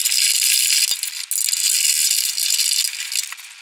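Rusty steel taillight bracket on an old truck bed rattling and scraping as it is worked back and forth by gloved hands, with a few sharp metallic clicks.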